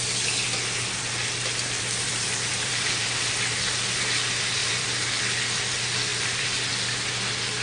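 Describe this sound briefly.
Chicken leg pieces shallow-frying in about half an inch of hot oil in a pan.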